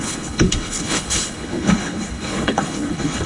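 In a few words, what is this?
tools on metal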